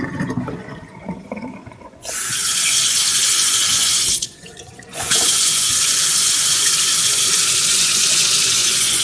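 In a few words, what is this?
kitchen faucet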